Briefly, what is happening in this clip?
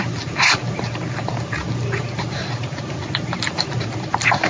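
Close-up eating sounds: a crisp cookie-topped cream puff and a strawberry being bitten and chewed, with scattered small crackly crunches and wet mouth clicks, a few louder crunches standing out. A faint steady low hum runs underneath.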